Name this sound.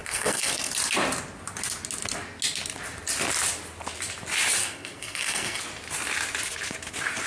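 footsteps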